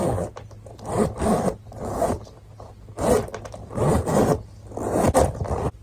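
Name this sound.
zipper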